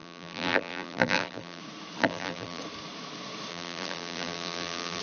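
A knife chopping an onion on a plastic cutting board, a few sharp chops in the first two seconds. Then carrots frying in oil in a cast-iron skillet, a steady sizzle.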